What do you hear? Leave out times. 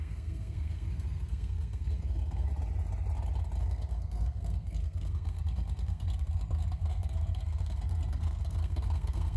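Carbureted V8 engine running steadily on an engine run stand, its exhaust going through headers into a pair of open-ended mufflers.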